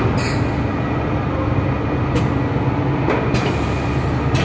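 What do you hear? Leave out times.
Thermoforming vacuum packaging machine running.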